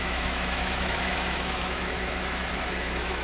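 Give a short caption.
Mitsubishi Lancer engine idling steadily with the air-conditioning compressor engaged, heard at the open hood. The engine holds its idle under the compressor's load.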